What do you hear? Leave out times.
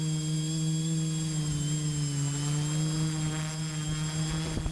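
Electric tricopter's brushless motors and propellers buzzing steadily as it flies, heard from its onboard camera, the pitch wavering with throttle changes.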